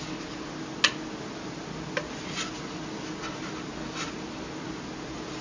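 A few light, separate clicks as fingers press the buttons on and handle the plastic case of an Eachine EV800D FPV goggle receiver, over a faint steady hum.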